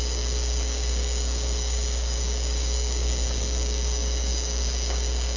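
Steady low electrical hum with a faint high whine over it, unchanging throughout: mains hum picked up by the recording setup.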